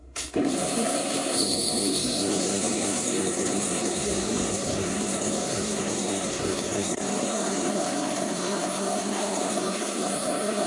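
Kärcher K4 Power Control electric pressure washer starting about half a second in and then running steadily: its motor and pump hum under the hiss of the water jet spraying onto paving flagstones.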